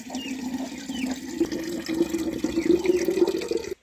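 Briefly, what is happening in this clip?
Scattered clicks and knocks of household work.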